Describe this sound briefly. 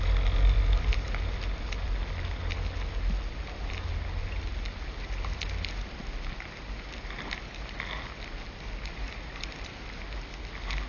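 Muffled underwater ambience through a camera's waterproof housing.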